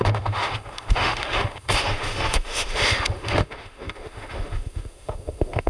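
Handling noise from an action camera being moved and fitted on the climber: rubbing and scraping right against the microphone with sharp knocks, the loudest about two seconds in and just after three and a half seconds, then scattered small clicks.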